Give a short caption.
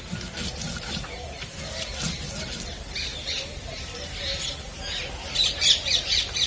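Whole dried red chillies being crushed on a sil-batta, a stone slab worked with a rocking stone muller, giving a faint scraping crunch.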